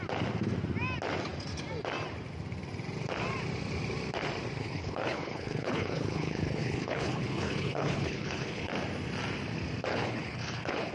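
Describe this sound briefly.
Outdoor night-market din: motorcycles riding past, people's voices and a low steady hum.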